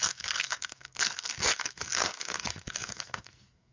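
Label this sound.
card pack wrapper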